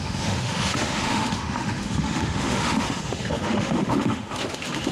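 A run of irregular knocks and clatter over a steady rushing noise, the knocks bunching more closely toward the end.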